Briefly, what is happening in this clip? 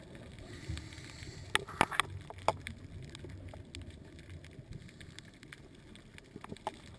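Scuba diver's exhaled breath bubbling out of a regulator, picked up underwater as a low gurgling rumble in bursts.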